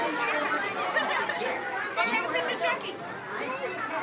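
Many voices talking at once: the overlapping chatter of a party crowd, no single speaker clear.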